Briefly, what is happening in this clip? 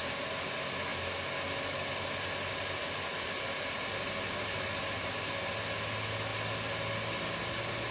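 A machine motor running steadily: a low hum over a hiss.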